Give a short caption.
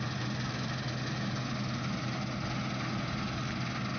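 Claas Lexion 740 combine harvester cutting wheat.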